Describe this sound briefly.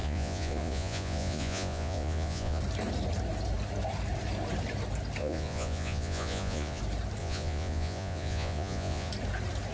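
A litter of piglets grunting, snuffling and giving short squeaks, with their hooves clicking on the slatted floor, over a steady low rumble that is the loudest sound throughout.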